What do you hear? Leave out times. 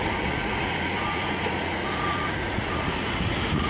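Liebherr 944 crawler excavator running, its warning alarm beeping steadily over the engine, with occasional knocks.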